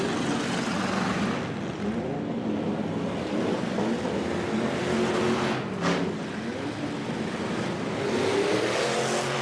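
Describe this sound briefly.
Several demolition derby trucks' engines revving hard, their pitch climbing and falling as they accelerate and back off.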